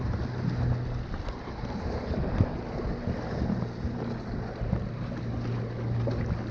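Waves washing and breaking against jetty rocks, with wind buffeting the microphone and a low steady hum underneath. A single sharp click comes near the end.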